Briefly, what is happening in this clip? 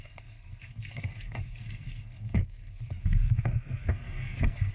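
Water slapping and splashing against a small sailboat's hull while under way, with wind buffeting the microphone as a heavy rumble and sharp knocks scattered throughout.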